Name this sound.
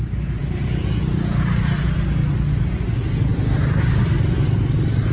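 engine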